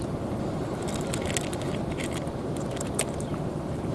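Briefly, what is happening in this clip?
Two cats crunching dry kibble.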